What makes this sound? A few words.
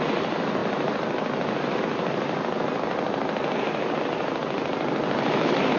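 motorboat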